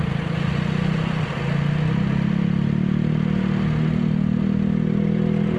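Daihatsu Rocky's 1.0-litre turbocharged three-cylinder engine running while driving, picked up by a microphone inside the engine bay. The engine sound grows louder and a little higher in pitch about two seconds in, then holds steady.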